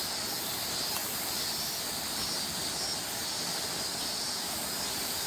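Summer cicada chorus: a steady, high-pitched drone with a faint pulsing shimmer.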